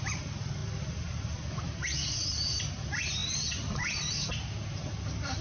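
Baby macaque squealing: three high, wavering calls in a row from about one and a half to four and a half seconds in, with fainter squeaks near the start and end.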